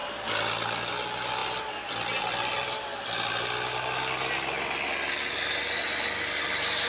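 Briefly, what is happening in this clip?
New Holland 3630 tractor's diesel engine running steadily under load, pulling a fully loaded trolley.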